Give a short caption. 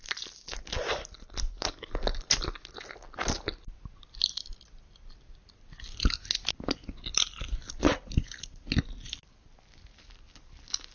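Close-miked eating: repeated bites and wet chewing, some of it crisp, in irregular short bursts with brief pauses.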